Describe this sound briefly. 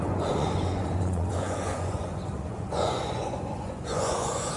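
A man breathing deeply and deliberately in a breathwork exercise.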